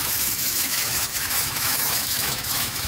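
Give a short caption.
Aluminium foil being pulled off its roll and torn, crinkling in a series of short irregular bursts.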